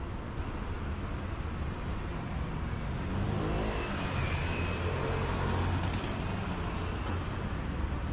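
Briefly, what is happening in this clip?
Street traffic: steady road noise from cars going by.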